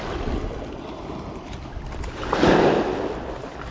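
Waves washing onto a pebbly shore, with wind on the microphone. One louder surge of wash comes about two and a half seconds in and lasts about half a second.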